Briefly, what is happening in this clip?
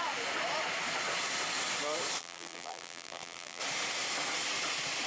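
Steady running noise of a heritage train heard from on board.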